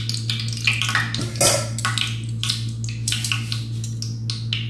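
Metal tongs clicking and scraping against a stainless steel strainer and bowl while fried eggplant slices are lifted out: a run of light clinks, with one sharper clack about one and a half seconds in.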